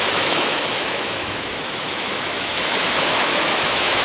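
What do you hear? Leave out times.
Small waves breaking and washing up a sandy beach.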